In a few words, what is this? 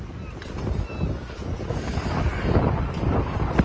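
wind noise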